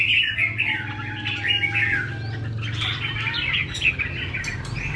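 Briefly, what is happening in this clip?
Caged red-whiskered bulbuls singing in quick, repeated chirping phrases.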